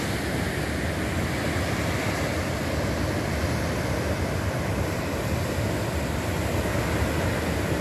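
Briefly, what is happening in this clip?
Ocean surf breaking on a sandy beach: a steady, continuous wash of waves, swelling a few times as bigger waves break.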